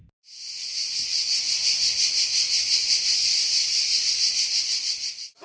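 Cicadas buzzing in a steady, high chorus with a fine fast pulse. It starts abruptly about half a second in and cuts off just before the end.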